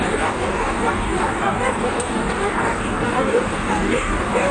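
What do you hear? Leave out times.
Several people's voices, indistinct and overlapping, over steady background noise.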